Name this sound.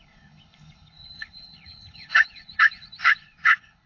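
turkey call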